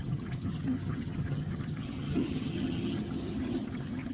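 Meat curry bubbling and simmering in a clay pot over a fire, a steady low bubbling.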